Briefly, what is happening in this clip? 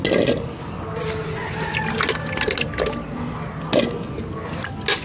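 Cut potato pieces being washed by hand in water in an aluminium pot.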